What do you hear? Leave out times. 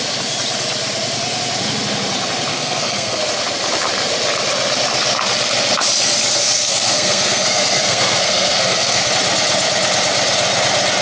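Harley-Davidson Road King's V-twin engine running at low speed.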